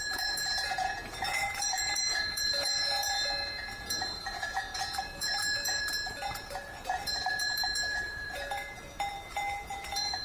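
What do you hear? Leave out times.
Brass cowbell on a grazing cow's neck chain clanking and ringing at an uneven rhythm as the cow moves its head over the grass.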